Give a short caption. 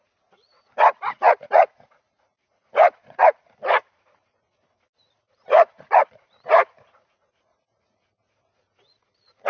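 Weimaraner barking in five quick bursts of three or four short barks each.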